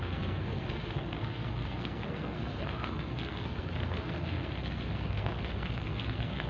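Steady splashing of water from a fountain jet falling into a swimming pool: a constant hiss with fine crackle, and a small tap near the end.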